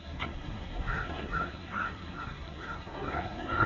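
A bird calling faintly in a near-silent moment: a run of about eight short, arched notes, two or three a second, starting about a second in and lasting until near the end. There is a single faint click shortly after the start.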